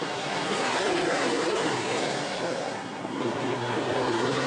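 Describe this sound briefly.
Several dirt-track stock cars racing in a pack, their engines running hard and sliding in pitch as they pass.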